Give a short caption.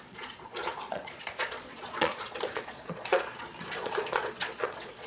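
Soft, irregular clicks and clinks of dry dog food and feeding bowls at the dogs' feeding time.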